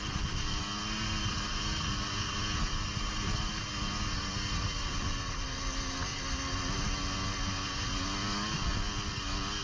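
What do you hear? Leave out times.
Dirt bike engine running hard, its pitch rising and falling again and again as the throttle is worked.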